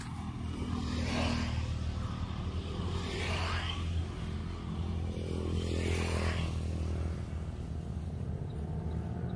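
A small engine running steadily, with three brief swishing noises a couple of seconds apart.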